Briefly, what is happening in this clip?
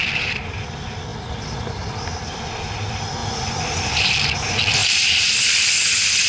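Rushing wind from a hang glider's flight hitting a wing-mounted camera's microphone.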